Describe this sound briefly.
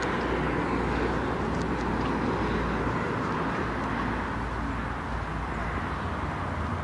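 City street traffic.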